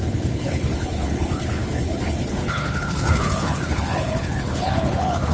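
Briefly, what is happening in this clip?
Fairground din: a steady low rumble of ride machinery mixed with crowd voices.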